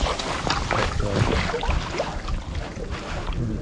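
Small choppy lake waves lapping and splashing close to the microphone: a steady wash of water broken by many small slaps.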